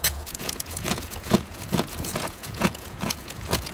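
A steel knife blade scraping the burnt, charred crust off the underside of a pizza, a run of short rasping strokes a few a second.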